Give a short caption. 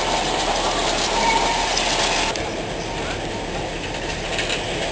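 Darjeeling Himalayan Railway narrow-gauge toy train running, heard from aboard as a steady mechanical rattle of the carriage and wheels.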